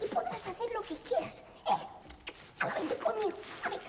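Cricket chirping in a steady rhythm, about three short high chirps a second. Over the chirps, a voice makes wordless sounds that rise and fall in pitch; these are the loudest thing heard.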